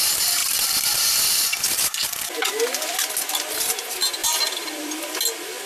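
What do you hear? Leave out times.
MIG welder arc crackling and hissing on steel subframe tubing, in a few runs with brief pauses between welds.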